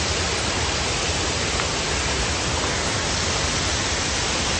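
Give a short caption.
Steady rush of flowing water, an even unbroken hiss.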